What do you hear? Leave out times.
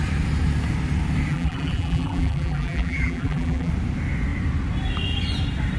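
Steady city street traffic noise: a low rumble of passing vehicles under a constant hiss.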